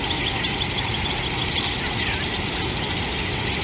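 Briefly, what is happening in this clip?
Bush ambience: many small birds chirping and insects chirring over a steady low background noise, with a few slightly louder chirps scattered through.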